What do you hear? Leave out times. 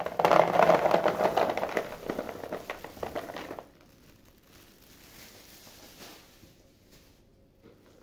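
Shelled nuts poured from a plastic bag into a plastic storage tub.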